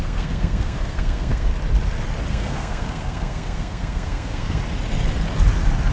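Wind rumbling on the microphone over a steady hiss of heavy rain on a street.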